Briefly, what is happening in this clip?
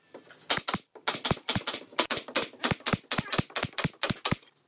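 Woodworking at a bench: wooden frame pieces knocking on the bench top.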